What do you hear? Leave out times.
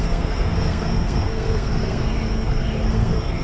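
Insects trilling steadily and continuously in a high pitch over a constant low rumble, with a few short faint chirps here and there.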